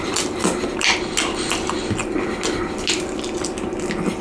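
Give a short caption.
Wet, irregular mouth clicks and smacks of a man chewing a slice of cheese pizza topped with pork and beans and licking the sauce off his fingers.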